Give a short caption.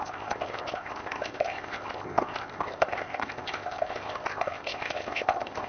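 Shallow water trickling and rippling over smooth rock: a steady, busy run of small splashes.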